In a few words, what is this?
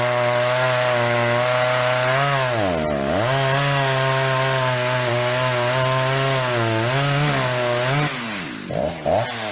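chainsaw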